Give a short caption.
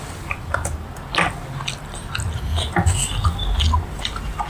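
Close-miked chewing of a mouthful of rice and paneer masala eaten by hand.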